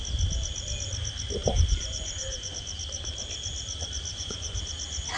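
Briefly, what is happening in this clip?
Insects trilling steadily in the background.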